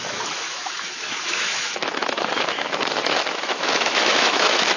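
Wind buffeting the camera microphone, jumping to a loud, ragged rumble about two seconds in.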